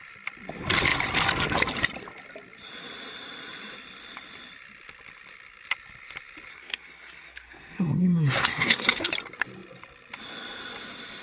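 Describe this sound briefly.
Underwater sound picked up through a GoPro's housing.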